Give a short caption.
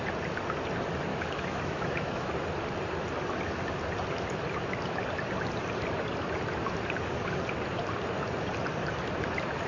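A steady, even rush of running water, with small scattered drip-like ticks through it.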